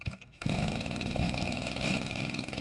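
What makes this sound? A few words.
brush cutter engine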